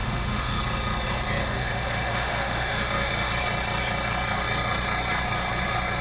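Boat engine running steadily at constant speed, with a low, even drone.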